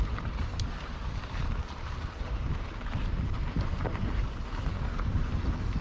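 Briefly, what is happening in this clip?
Wind noise on a handlebar-mounted microphone over the steady rumble of mountain-bike tyres rolling on a dirt trail, with a few small knocks from the bike over bumps.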